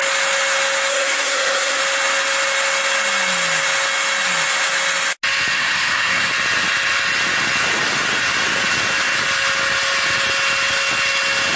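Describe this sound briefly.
Router spindle of a home-built CNC mill running with a steady whine as it mills plaster, mixed with the steady rush of a shop vacuum on the dust hose.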